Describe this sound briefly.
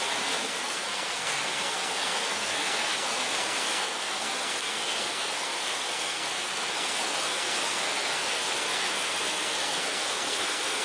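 A steady, even rushing hiss.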